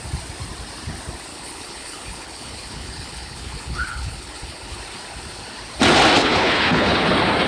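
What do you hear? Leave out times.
Thunderstorm in Hurricane Harvey's rainbands.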